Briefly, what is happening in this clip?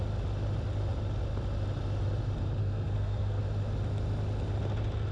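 BMW R1200GS boxer twin engine running evenly at a steady cruise, mixed with a steady low rumble of wind and road noise. There are no gear changes or revs; the sound stays level throughout.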